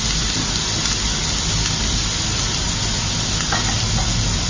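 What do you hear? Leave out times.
Chopped onions sautéing in a tablespoon of cooking oil in a nonstick frying pan: a steady sizzle with an occasional small pop.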